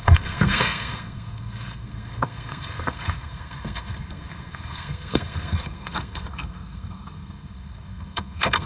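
Knocks and clicks from handling things inside a car cabin, over a steady low hum. There is a sharp knock right at the start and another near the end, followed by a brief rustle.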